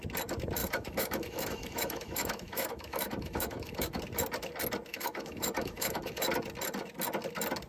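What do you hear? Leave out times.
Hand ratchet wrench clicking in quick, repeated strokes while tightening the mounting nuts of a newly fitted truck air spring (airbag).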